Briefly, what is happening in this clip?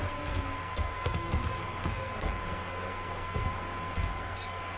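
Computer keyboard keys clicking irregularly as a word is typed, over a steady low hum and a thin steady high tone.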